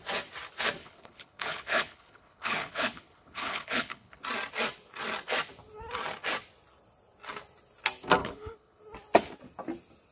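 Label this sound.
hammer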